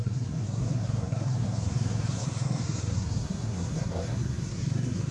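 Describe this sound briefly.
A motor engine running with a steady low hum.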